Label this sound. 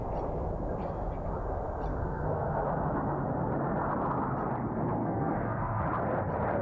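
jet aircraft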